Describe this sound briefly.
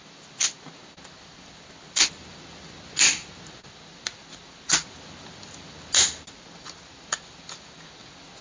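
Plastic building bricks clicking together as ball-joint pins are pressed into their sockets.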